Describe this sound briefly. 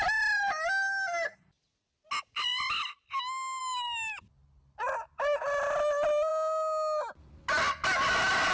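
Roosters crowing one after another, about ten crows from different birds with abrupt cuts between them. Some are long drawn-out crows with a falling tail, others shorter and harsher.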